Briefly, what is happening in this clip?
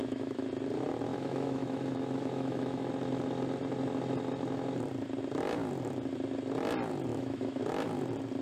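Race motorcycle engines idling steadily.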